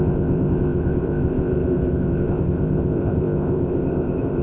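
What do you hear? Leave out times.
Interior running noise of a Tobu 634 type resistance-controlled electric train: a steady, loud, low rumble of wheels on rail and running gear.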